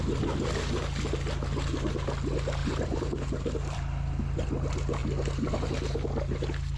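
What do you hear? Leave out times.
Storm water churning and gurgling in a flooded drain pit around a high-pressure jetter hose, over the steady low drone of the jetter's engine.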